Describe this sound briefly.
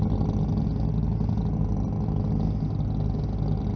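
Motorcycle engines running at low road speed.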